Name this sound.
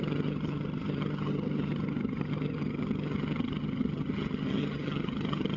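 helicopter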